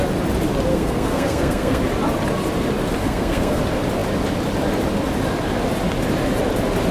Santiago, Santiago Metropolitan Region, Chile - Sweaty Feet During Rush Hour
In the Santa Ana Metro Station in Santiago, people walk fast to get their trains. It is summertime so many people wear flip flops and some of them sounds sweaty...